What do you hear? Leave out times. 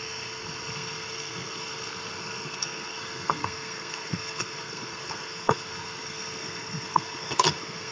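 A faint steady hum and whine, broken by a few irregular sharp clicks and knocks as a hand handles a small homemade circuit board.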